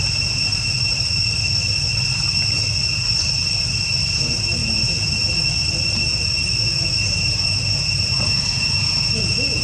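Insects, crickets or cicadas, droning in one unbroken high pitch over a low rumble.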